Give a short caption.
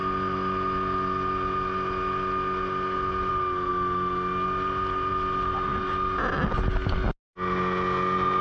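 15-horsepower outboard motor running at cruising speed, driving a wooden longboat along a river.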